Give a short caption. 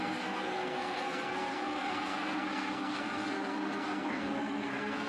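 Several Legend cars' Yamaha motorcycle engines running around an oval track. Several engine notes overlap, rising and falling in pitch as the cars accelerate and back off around the laps.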